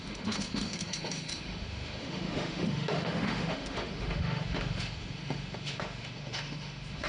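Irregular light clicks and clinks of small hard objects being handled, over a low steady hum.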